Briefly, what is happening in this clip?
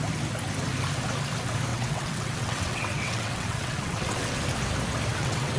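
Water of a small stream rushing steadily over a low concrete ledge, a continuous splashing flow.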